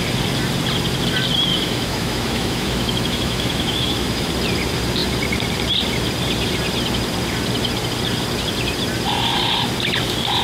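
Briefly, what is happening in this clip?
Birds chirping on and off over a low steady hum and a faint steady high tone.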